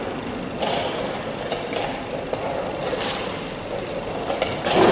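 Steady background room noise with a few faint knocks, and a louder shuffling rustle about four and a half seconds in.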